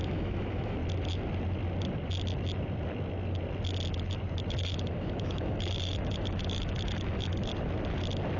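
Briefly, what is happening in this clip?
Steady road and wind noise from a camera riding on a moving vehicle, with a constant low hum underneath.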